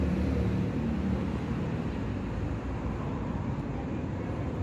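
Steady low rumble of distant road traffic, a little louder for the first couple of seconds, then settling.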